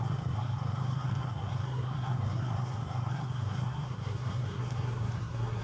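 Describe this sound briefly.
A three-wheeler auto-rickshaw's engine running steadily as it drives along a dirt track, heard from inside the cab.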